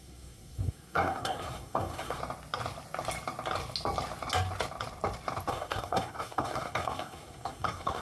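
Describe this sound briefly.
Mustard seeds and dal crackling and sizzling in hot oil in a steel pan, with a spoon stirring and clinking against the pan.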